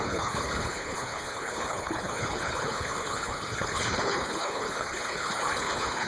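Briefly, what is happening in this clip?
Steady rush of wind and choppy water lapping on open water, even in level, with faint distant voices.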